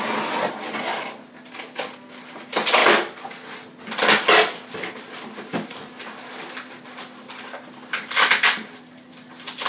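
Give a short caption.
Cardboard shipping box being cut and torn open: irregular bursts of packing tape ripping and cardboard flaps scraping and rustling, with pauses between them.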